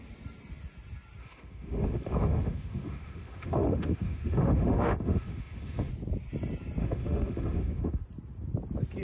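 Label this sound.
wind noise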